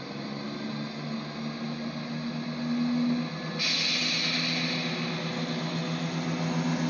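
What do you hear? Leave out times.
Class 170 Turbostar diesel multiple unit pulling away.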